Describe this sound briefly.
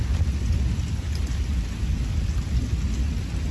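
Thunder rumbling low and steadily, with light rain drizzling as a thunderstorm dies down.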